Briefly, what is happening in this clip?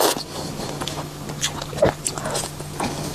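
Close-up mouth sounds of eating soft, ripe mango flesh.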